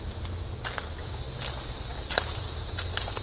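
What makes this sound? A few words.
insects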